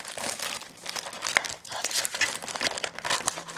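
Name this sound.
packaging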